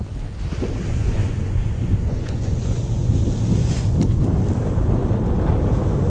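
Steady wind buffeting a camera microphone in paraglider flight: a loud, low rushing rumble from the airflow, with a few faint ticks.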